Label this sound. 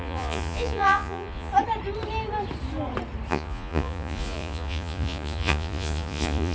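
stroller wheels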